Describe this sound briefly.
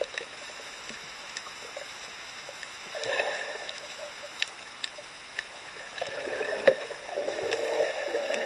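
Muffled underwater sound picked up by an action camera submerged in its waterproof housing: faint water movement swelling now and then, with scattered sharp clicks and knocks.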